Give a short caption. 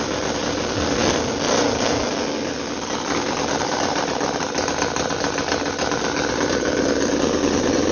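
CISON FG-VT9 9cc V-twin model gasoline engine running, revving up and easing off a few times, with one cylinder misfiring. The owner traces the misfire to a short circuit in the ignition linking both spark plug leads, so both plugs fire together and cylinder No. 1 fires at the wrong time.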